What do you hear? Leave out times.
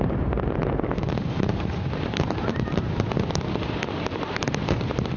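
Large fireworks display: a continuous barrage of shells bursting, with low rumbling booms under dense crackling.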